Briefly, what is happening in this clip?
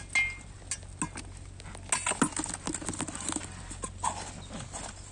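Irregular sharp knocks and wet slaps of a metal bowl and fish being handled.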